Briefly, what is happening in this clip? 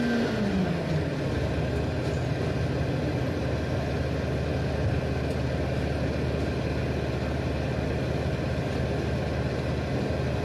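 Diesel engine of a Freightliner trash truck running with a steady whine.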